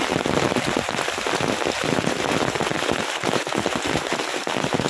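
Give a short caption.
Heavy rain falling steadily, a dense hiss of drops.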